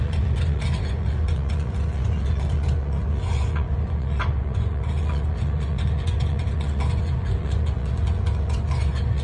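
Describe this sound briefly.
Metal takoyaki picks clicking and scraping rapidly against the holes of a takoyaki grill as the balls are turned, over a steady low hum.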